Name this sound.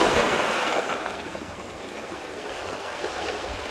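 waves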